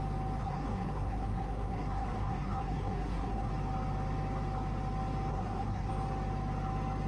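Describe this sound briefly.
Kubota BX23S compact tractor's three-cylinder diesel running steadily under load, driving the front snowblower.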